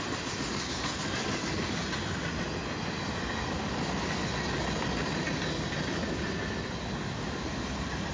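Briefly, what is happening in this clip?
Freight train cars rolling past close by: a steady loud rumble and clatter of steel wheels on the rails.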